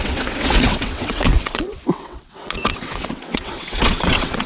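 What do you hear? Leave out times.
Devinci Troy 29er mountain bike ridden along a dirt singletrack: tyres on dirt, with a steady run of clicks and rattles from the bike.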